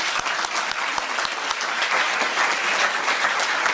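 Audience applauding: a steady patter of many hands clapping, with a few louder single claps standing out in the first second or so.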